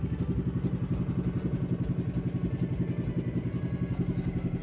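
Small boat engine running steadily at an even speed, with a fast, regular putter.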